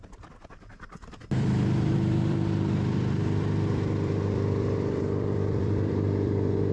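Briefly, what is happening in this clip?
A motor on a fishing boat humming steadily with several fixed low tones.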